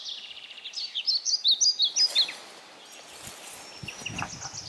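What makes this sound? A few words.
bird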